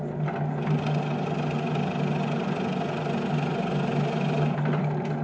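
Gamma bench drill press motor running with a steady hum while a sharp flat spade bit bores into a wooden board. The cutting noise starts about half a second in and eases off near the end.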